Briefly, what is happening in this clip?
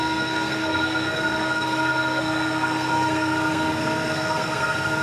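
Union Pacific diesel locomotives hauling a coal train up a grade, their engines working under load.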